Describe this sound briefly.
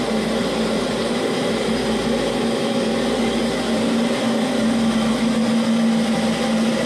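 Steady hum of electric machinery running.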